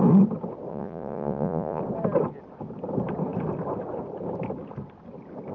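Choppy waves sloshing and slapping against a Jackson Cuda 14 sit-on-top kayak, with wind rumbling on the microphone, as a person in a drysuit clambers back aboard from the water. A loud thump about half a second in, with smaller knocks after.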